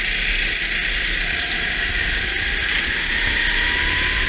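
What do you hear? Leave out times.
Go-kart motor running at racing speed on a flying lap, its pitch rising again and again as the kart accelerates out of the corners, over heavy low rumble on the helmet-mounted action camera.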